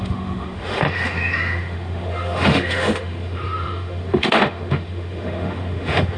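Wooden parts of a homemade table saw's crosscut sled and fence being handled: a handful of sharp knocks and a short squeak of sliding parts, over a steady low hum that starts about a second in.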